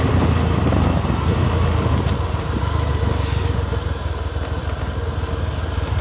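Motorcycle engine running steadily while the bike is ridden, with road and wind noise, easing off slightly in level through the stretch.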